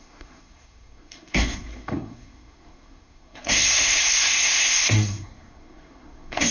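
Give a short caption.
Yilmaz TK 501 single-head PVC welding machine's pneumatics working through a weld cycle: a couple of clunks.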